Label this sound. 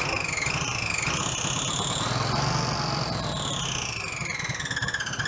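small engine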